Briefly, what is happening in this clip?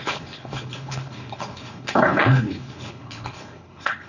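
Makeup containers and tubes being rummaged through and handled on a tabletop: scattered light clicks, taps and rubbing.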